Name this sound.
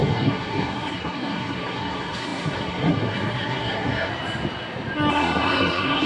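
train horn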